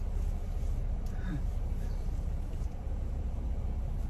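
Steady low rumble inside a stationary car's cabin with its engine running.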